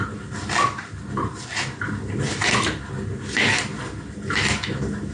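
A kitchen knife cutting a tomato on a plastic cutting board: irregular knocks of the blade hitting the board, roughly one a second.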